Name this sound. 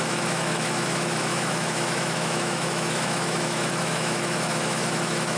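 train engine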